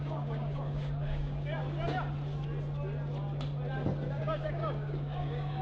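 Field hockey players' voices calling across the pitch over a steady low hum, with one sharp click about three and a half seconds in.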